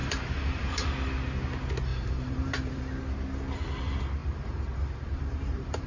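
Screwdriver loosening the screws of a distributor cap, giving a few sharp, scattered clicks over a steady low hum.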